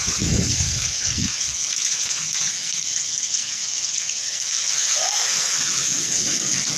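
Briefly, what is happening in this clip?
Hailstones falling and pattering on the paving and ground.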